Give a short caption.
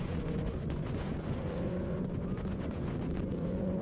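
Yamaha MT-09 three-cylinder motorcycle engine on the move, its note climbing several times as it pulls through the gears, over a steady rush of wind on the microphone.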